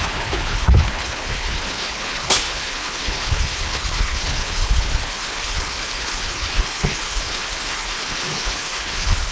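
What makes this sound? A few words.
forest ambience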